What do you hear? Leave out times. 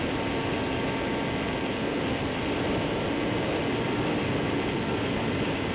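Scratch-built foam RC plane's motor and propeller running steadily in flight, heard through the onboard camera's microphone as a loud, even drone mixed with wind rush.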